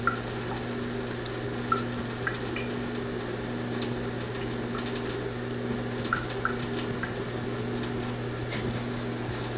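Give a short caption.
Kitchen faucet water falling into the sink, with irregular drips, splashes and little plinks as a cat bats at the stream.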